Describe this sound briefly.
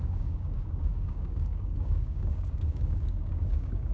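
Car driving on an unpaved dirt and gravel road, heard from inside the cabin: a steady low rumble of engine and tyres, with a few faint knocks from the road surface.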